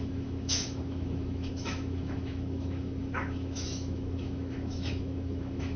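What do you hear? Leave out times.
Scattered short plastic clicks and scrapes as a canless LED recessed light's trim is pushed and worked up into its ceiling hole against its spring clips, over a steady low hum.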